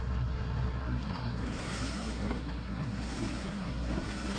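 Electric winch running steadily under load, hauling in the main halyard through a 2-to-1 purchase as the mainsail is hoisted.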